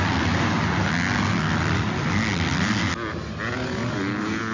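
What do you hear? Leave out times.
A pack of motocross bikes racing, many engines revving together in a dense, steady wall of sound.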